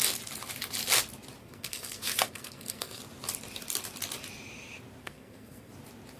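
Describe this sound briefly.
Foil trading-card pack being torn open and crinkled by hand: scattered sharp crackles of the wrapper.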